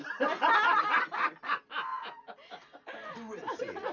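People laughing, a loud burst in the first second and a half trailing off into softer chuckles.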